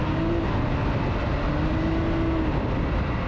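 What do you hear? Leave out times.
Side-by-side UTV engine running hard while driving, over a loud steady rush of wind and ground noise.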